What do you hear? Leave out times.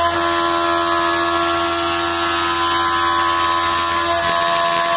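CNC machining centre face-milling an aluminium block under flood coolant: a steady, loud cutting whine made of several high tones over a hiss.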